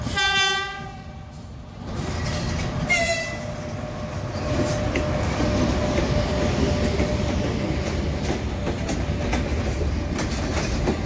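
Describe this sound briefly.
EP1 electric locomotive approaching with a passenger train over a steady low rumble.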